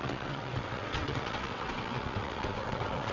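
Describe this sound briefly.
OO gauge model Class 143 Pacer running on its track: a steady low motor hum with many small sharp clicks of the wheels over rail joints and pointwork.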